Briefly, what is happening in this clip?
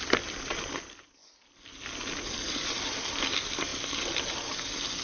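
Mountain bike riding on a dirt or gravel trail: a steady crunching crackle of tyres over loose ground, with many small clicks and rattles.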